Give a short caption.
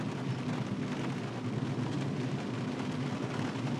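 Steady hiss of rain and of tyres on a wet road, over the low hum of a car driving.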